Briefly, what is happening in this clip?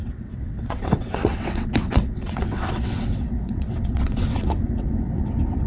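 Hands flexing and rubbing a stiff black leather knife sheath, with soft scraping and rustling.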